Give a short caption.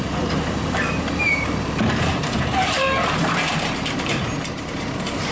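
Peterbilt 320's CNG engine running under load while the Heil DuraPack 7000 automated side-loader's hydraulic lift arm empties a garbage cart into the hopper, sets it down and picks up the next one. The cart and arm clunk several times along the way.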